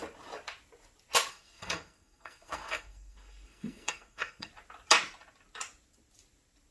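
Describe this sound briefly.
Hands handling small objects: a string of sharp clicks and knocks with rustling in between.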